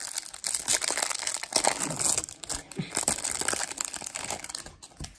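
Cellophane wrapper on a stack of trading cards crinkling and tearing as the cards are pulled out of it. The crackling dies down about four and a half seconds in.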